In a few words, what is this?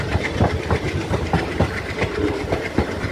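train horn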